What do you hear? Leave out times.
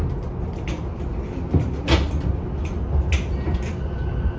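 E233 series 7000 subseries electric train.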